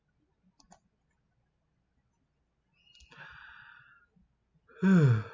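A person breathes in and then lets out a voiced sigh that falls in pitch, the loudest sound near the end, with a faint mouse click about half a second in.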